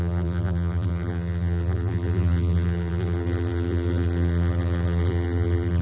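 Steady low hum of a running motor, like an engine at idle, holding one unchanging pitch with even overtones above it.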